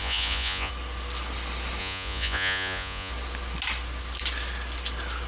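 Computer keyboard keys clicking as a command is typed: a quick run of light clicks at the start, then scattered clicks with two sharper ones about four seconds in, over a steady low hum.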